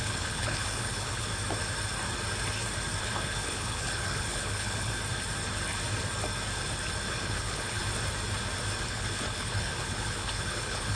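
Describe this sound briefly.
Steady low hum and rushing noise from the stove area, with a few faint soft knocks of a spoon stirring a pot of simmering liquid.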